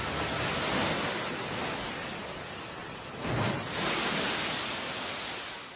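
Sea waves washing in and breaking, surging twice, then fading out near the end.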